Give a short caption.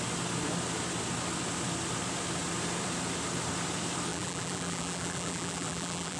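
Abplanalp TFG grinder running steadily, its grinding head surfacing small aircraft brake pads carried on the wet conveyor belt: a loud, even hiss over a steady low hum.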